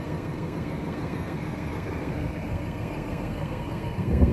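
Cummins ISM 350 inline-six diesel in a concrete mixer truck idling steadily, with one short low thump near the end.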